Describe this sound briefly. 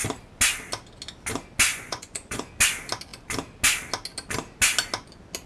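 Aluminium sheet-metal parts clinking against each other and against a bench-mounted pneumatic C-frame tool.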